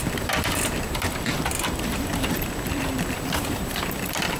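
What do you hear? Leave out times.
A Shiba Inu's teeth and claws clicking and scraping on the metal wire floor grate of its crate at irregular moments, as it works at a cowhide chew that it can no longer get out.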